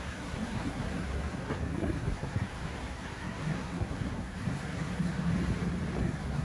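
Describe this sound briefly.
Wind buffeting the microphone on a sailboat under way at sea, with the rush of waves in sloppy seas.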